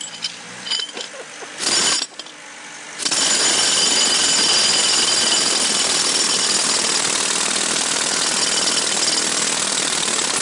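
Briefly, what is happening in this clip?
60-pound pneumatic jackhammer breaking concrete, fed by an air hose. Two short bursts.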